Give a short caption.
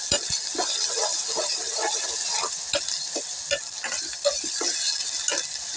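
Onions, green chillies and ginger paste sizzling in hot oil in an aluminium pressure cooker, with a steel ladle scraping and knocking against the pot as they are stirred.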